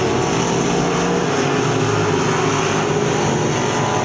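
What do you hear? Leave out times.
Dirt-track stock car engines running and revving as the cars circle the oval.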